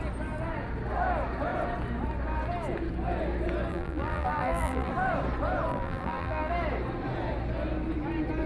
Zhongshan S. Rd., Taipei City - Cries of protest
Cries of protest, Binaural recordings, Sony PCM D50 + Soundman OKM II